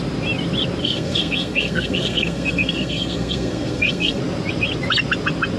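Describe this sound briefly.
Birds chirping in clusters of short, high, downward-sliding notes, with a few scattered knocks.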